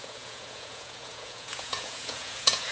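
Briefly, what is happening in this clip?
Sugar syrup boiling and sizzling around ginger slices in a wok over high heat, reducing toward candied ginger.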